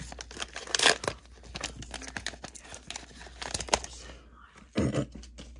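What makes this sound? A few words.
card pack wrapper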